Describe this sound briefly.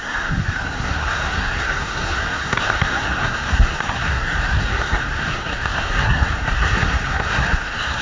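Wind buffeting a kitesurfer's head-mounted camera microphone in uneven gusts over the rush of a kiteboard skimming across choppy water, with a few sharp knocks as the board hits the chop.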